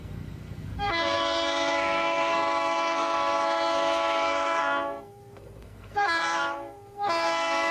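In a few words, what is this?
train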